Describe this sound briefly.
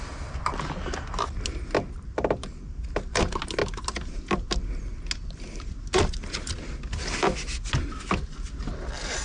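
Plastic interior trim of a Honda S2000's center console clicking, knocking and scraping as it is pried up by hand and its retaining tabs pop loose. Sharp clicks and knocks come irregularly throughout.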